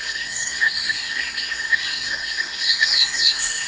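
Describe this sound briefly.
Bushveld wildlife sounds.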